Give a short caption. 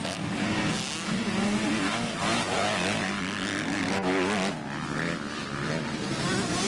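Several 250 cc dirt bike engines racing, each revving up and falling back repeatedly as the riders work the throttle through the turns and jumps.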